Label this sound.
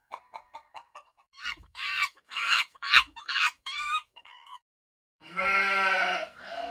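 chicken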